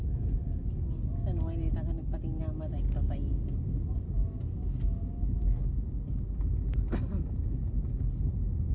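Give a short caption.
Steady low rumble of a car's engine and tyres heard from inside the cabin while driving slowly on a paved town road, with a few sharp knocks and rattles from bumps.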